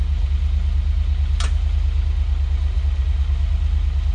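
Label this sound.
vehicle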